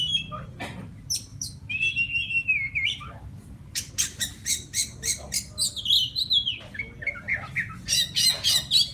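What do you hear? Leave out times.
Male oriental magpie-robin singing to call a female: a run of short, varied whistled phrases with notes sliding up and down, broken by sharp clicks.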